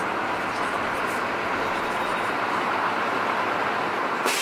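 Steady roar of city street traffic, an even noise without any clear engine note, turning brighter and hissier near the end.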